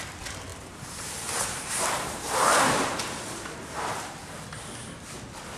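Foil-faced insulation sheet rustling and crinkling as gloved hands slide it and press it into place against a garage door panel. The rustling comes in uneven bursts and is loudest a little before halfway through.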